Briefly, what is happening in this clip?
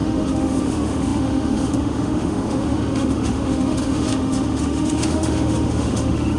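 Car cabin noise while driving on a wet road: a steady low drone of engine and tyres on wet pavement, with scattered light ticks throughout.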